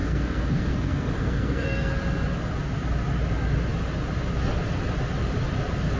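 Muni Metro light-rail train running, heard from inside the car as a steady low rumble.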